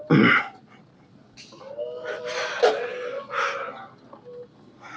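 A man's forceful, breathy exhales and grunts as he strains through leg extension reps: one just after the start and one at the very end, with a longer strained breath and a sharp click in between.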